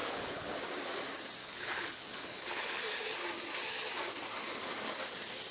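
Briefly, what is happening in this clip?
Water jetting from a garden hose spray nozzle onto a pickup truck's door and side panels: a steady hissing spray with splatter off the bodywork, rinsing off car-wash soap.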